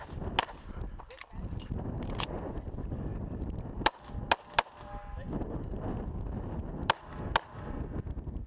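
CZ SP-01 9mm pistol fired close up, about ten shots, mostly in quick pairs about half a second apart with a few fainter shots between. A low rumble runs under the shots.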